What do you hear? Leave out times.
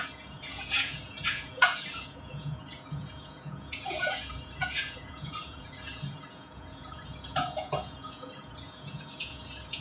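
Metal tongs clinking and scraping against a frying pan as spaghetti is tossed and mixed into tomato sauce, in irregular sharp clinks over a steady background hiss.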